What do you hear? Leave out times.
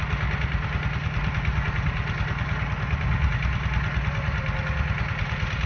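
Walk-behind two-wheel hand tractor's engine running steadily with an even, rapid pulse as it pulls iron cage wheels through the soil between sugarcane rows.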